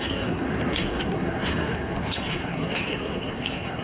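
Outdoor background noise with scattered short, high bird chirps, the sharpest about a second in, past the two-second mark and near three seconds.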